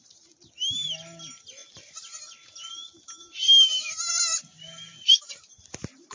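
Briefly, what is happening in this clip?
A mixed flock of sheep and goats bleating, with many separate calls one after another, some low and some high, several with a wavering tremble.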